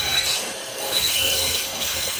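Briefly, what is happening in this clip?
Table saw running steadily with a fixed hum while a red oak blank is nibbled across the blade on a sled.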